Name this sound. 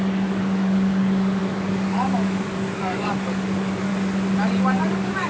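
pump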